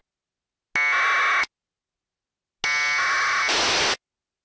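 FM receiver audio from an RTL-SDR software radio with squelch on: short buzzy bursts of noise as the squelch opens and snaps shut, three times, with dead silence between them.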